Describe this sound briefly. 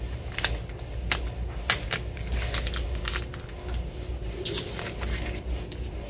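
Adhesive vinyl being weeded: a pointed weeding tool picks at the cut vinyl and strips it off its backing paper, giving irregular crackling and ticking, with the waste vinyl scraps crinkling in the hand.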